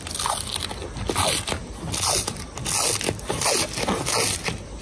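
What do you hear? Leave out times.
Heat-resistant tape being peeled off its roll and pressed down by hand along the edge of a car-roof solar panel.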